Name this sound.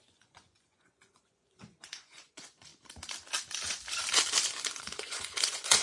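card pack wrapper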